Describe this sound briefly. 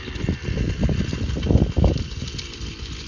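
A two-stroke KTM 144 SX dirt bike fitted with an FMF Shorty silencer, revving off in the distance. Irregular gusts of wind buffet the microphone and are the loudest sound.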